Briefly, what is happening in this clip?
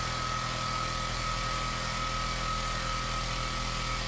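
Tormach 1100M CNC mill cutting an aluminium part: a steady spindle whine over a constant hiss from the mist-coolant nozzle.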